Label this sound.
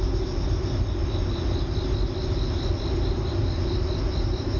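chirping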